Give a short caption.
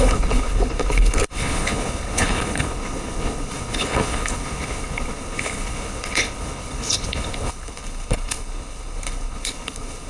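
Irregular small clicks and light clatter of hand tools and parts being handled during motorcycle wiring work.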